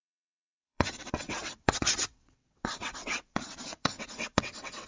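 Marker pen writing on a board: a quick run of short scratching strokes with small taps between them, starting about a second in after silence.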